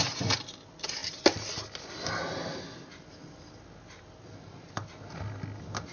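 Cardstock being handled and pressed down while gluing a small decorative piece: soft rustling and a few sharp clicks, with a quiet stretch in the middle.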